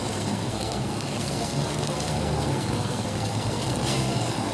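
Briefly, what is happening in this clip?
Skewered, dry-rubbed ribs sizzling on a grill grate: a steady sizzling hiss that starts abruptly a moment in, with a faint low hum underneath.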